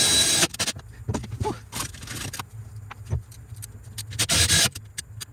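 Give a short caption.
Cordless drill running in bursts while drilling holes to mount an inverter.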